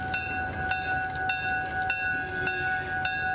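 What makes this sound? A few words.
diesel locomotive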